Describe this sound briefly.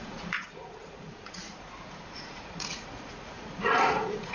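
A banknote being folded and creased by hand: scattered crisp paper crinkles and clicks.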